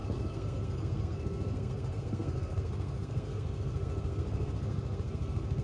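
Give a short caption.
Helicopter running in flight, heard from inside the cabin: a loud, steady, deep drone of rotor and engine with a constant whine over it.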